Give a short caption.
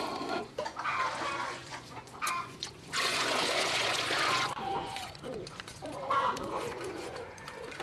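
Chickens clucking on and off.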